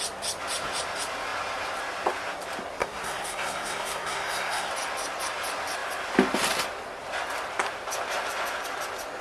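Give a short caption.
Knife scraping the skin off a small green gourd in quick, evenly repeated strokes.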